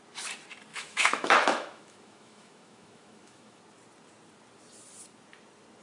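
Rustling and scraping of a fabric speaker carrying case being pulled out of a tight cardboard packaging tray, in two short noisy bursts within the first two seconds, the second louder. After that only faint handling, with one soft rustle about five seconds in.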